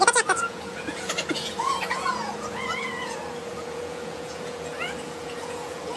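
An animal's short, rising-and-falling pitched calls, a few about one and a half to two and a half seconds in and one more near the end, over a faint steady hum.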